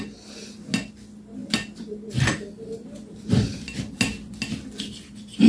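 Knife cutting through a bacon-topped double cheeseburger, the blade clicking and scraping against the glass plate in short separate strokes, the loudest near the end.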